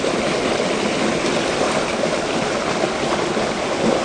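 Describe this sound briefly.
Small creek running over rocks.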